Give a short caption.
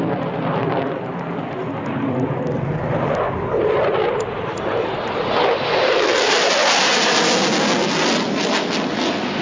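Aircraft engine noise from airplanes flying display passes, with a sweeping, hollow tone that comes and goes as they pass.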